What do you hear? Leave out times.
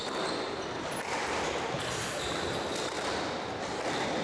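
Murmur of spectators in a squash hall between rallies, with short high squeaks of court shoes on the wooden floor.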